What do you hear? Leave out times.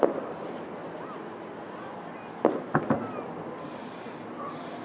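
Aerial firework shells bursting in the sky.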